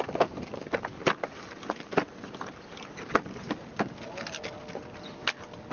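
Cardboard boxes being handled and loaded into a car's boot: irregular knocks, scrapes and rustles of cardboard against cardboard and the boot floor.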